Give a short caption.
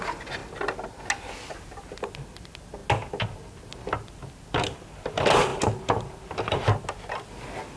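Scattered clicks, taps and knocks of a Danfoss iC7-Automation drive's plastic housing being handled and fitted onto a metal mounting plate.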